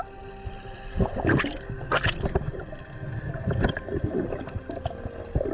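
Water gurgling and splashing in about four bursts.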